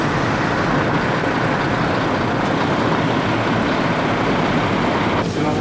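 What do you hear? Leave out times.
Steady hum of city road traffic.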